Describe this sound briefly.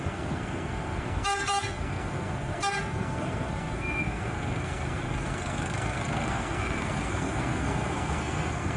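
Heavy truck engine running steadily, with short horn toots.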